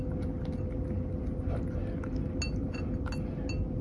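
A cat eating chopped carrot with bonito flakes from a ceramic bowl, chewing softly. In the second half come a few sharp, ringing clinks against the bowl, over a steady background hum.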